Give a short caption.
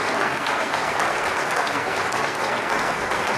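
Large audience applauding steadily, a dense, unbroken clapping of many hands.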